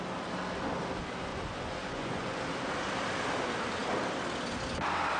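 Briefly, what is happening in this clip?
Steady engine and machinery din on a car ferry's vehicle deck, with a low hum underneath.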